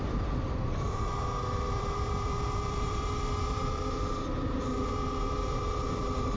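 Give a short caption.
Talaria Sting R MX4 electric dirt bike's motor whining while riding, over a steady low rush.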